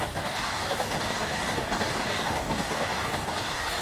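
InterCity 125 High Speed Train's Mark 3 coaches passing at speed close by: a steady rush of rolling wheels and air, with the clack of wheels over the rail joints.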